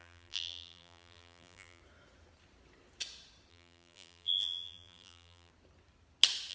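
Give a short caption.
Crab leg shells being cracked and pulled apart by hand, a scattered run of sharp cracks and clicks.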